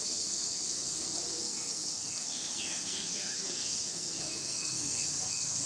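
Steady high-pitched insect chorus, shrill and unbroken. A few short falling chirps come near the middle, and a thin held high note near the end.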